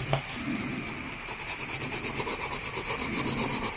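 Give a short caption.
Pencil shading on notebook paper: faint, rapid back-and-forth strokes of graphite, in a few spells broken by short pauses.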